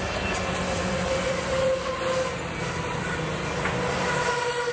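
Bilevel passenger train cars passing close by, their wheels rolling on the rails with a steady noise and a faint ringing tone from the wheels.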